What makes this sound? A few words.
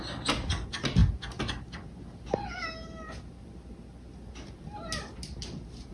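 cat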